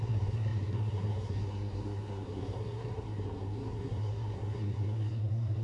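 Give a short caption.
Military boat's engines running steadily as it speeds across the water, a loud low drone that barely changes.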